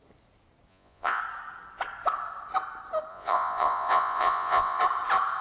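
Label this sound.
turkey call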